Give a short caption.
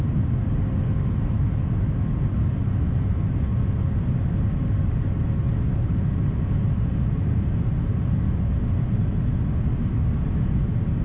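Steady cabin noise inside an Airbus A350-1000 in flight: an even low rumble of airflow and its Rolls-Royce Trent XWB-97 engines, with a faint steady hum above it.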